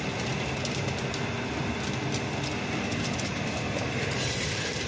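Double-chamber popcorn roaster machine running: a steady mechanical rumble from the turning roasting drum, with a dense rattle of small clicks as popped corn spills down the mesh sieve into a basket.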